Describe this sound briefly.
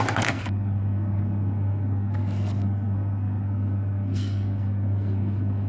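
Hard plastic toys clicking and clattering as they are handled.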